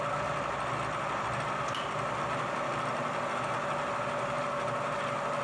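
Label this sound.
milling machine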